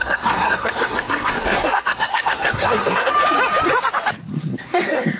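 A crowd of onlookers laughing, many voices at once; the laughter cuts off suddenly about four seconds in.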